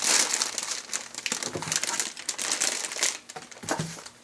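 Plastic bags full of LEGO pieces crinkling and crackling as they are pressed down and shuffled by hand. Dense crinkling starts suddenly and runs for about three and a half seconds, then thins to a few lighter rustles.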